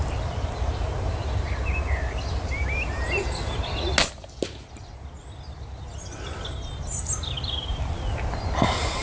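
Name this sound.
rifle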